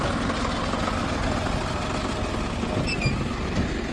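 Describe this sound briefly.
Diesel engine of an earthmoving machine running steadily.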